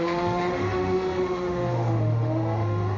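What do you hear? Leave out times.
Renault Clio race car launching hard from a standstill and accelerating away.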